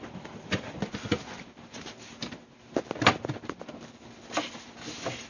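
Festool Systainer plastic tool case being opened by hand: its latch unclipped and the lid lifted, a scattered series of hard plastic clicks and knocks.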